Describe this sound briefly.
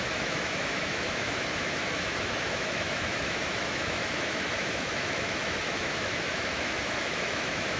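Heavy rain falling steadily as an even hiss, with no thunderclaps.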